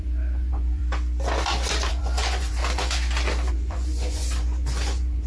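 Paper greeting cards rustling and tapping lightly as they are set upright on a table, a scatter of soft clicks and rustles, loudest in the first half, over a steady low hum.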